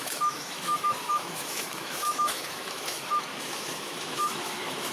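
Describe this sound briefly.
Outdoor ambience: short, high peeps all at one pitch, repeating irregularly, with a few faint clicks.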